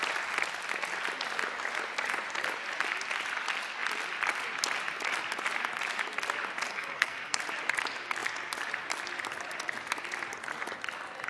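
Large audience applauding steadily, slowly dying away toward the end.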